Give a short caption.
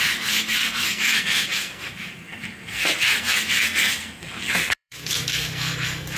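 Stiff hand brush scrubbing a soapy concrete wall in quick, rhythmic strokes.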